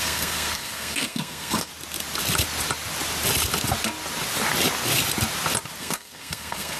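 Knocks, clinks and scrapes of camp gear being handled: a felt heat mat set down and a metal lid pressed onto a galvanized steel can, in a series of separate sharp knocks with rustling between them.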